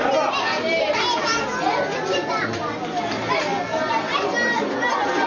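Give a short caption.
A roomful of schoolchildren talking at once: a steady babble of many young voices with no single speaker standing out.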